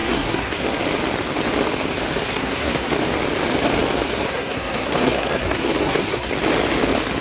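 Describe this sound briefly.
Heavy downpour of rain falling steadily and densely onto the street and paving.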